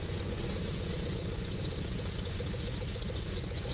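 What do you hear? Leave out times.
Jacobs R-755-B2 seven-cylinder radial engine of a Cessna 195 idling steadily, having just caught on start-up.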